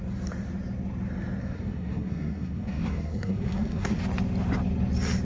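Toyota pickup's V6 engine idling, a steady low hum with a few faint clicks over it.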